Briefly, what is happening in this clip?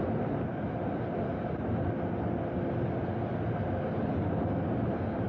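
Electro-servo-hydraulic road-simulator rig shaking a Rover 800 prototype on its wheel pans, replaying pavé road-load data: a loud, steady dense noise with short tones coming and going.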